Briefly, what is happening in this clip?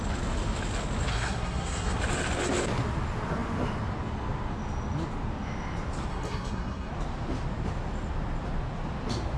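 Steady low road and engine rumble inside a car driving slowly.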